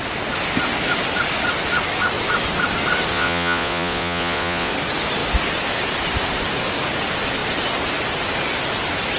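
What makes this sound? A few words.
trogon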